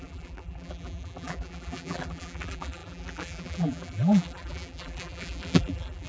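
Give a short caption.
Rustling and rubbing of a CORDURA seat cover's fabric as it is pulled and tucked over a truck's rear seat cushion by hand, with small crackling ticks throughout.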